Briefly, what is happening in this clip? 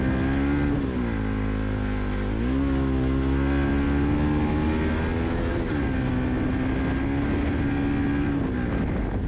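Bajaj Pulsar NS200's single-cylinder engine pulling hard uphill under load. The revs climb and fall back several times, the pitch rising through each pull and dropping sharply between them.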